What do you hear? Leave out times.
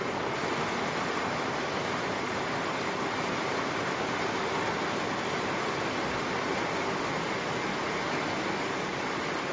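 Heavy rain falling, a steady even hiss with no let-up.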